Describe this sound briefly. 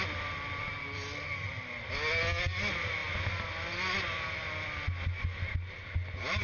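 65cc two-stroke motocross bike engine revving hard, its pitch rising and falling over and over as the rider works the throttle and gears, with wind rushing over the microphone.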